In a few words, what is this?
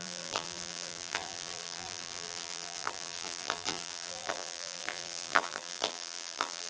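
utensils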